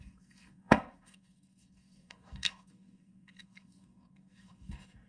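A few faint, scattered clicks and scrapes of a small screwdriver tip picking at a rubber O-ring seated in an aluminum engine casing, over a faint steady hum.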